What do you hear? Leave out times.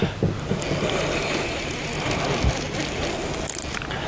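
Fishing rod and reel being worked against a hooked fish: faint mechanical reel clicking and handling noise.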